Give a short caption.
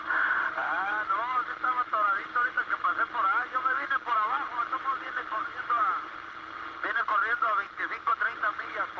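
Vintage Johnson Messenger 123 CB radio receiving other stations' voice traffic through its small speaker: thin, tinny voices in bursts over a steady background hiss.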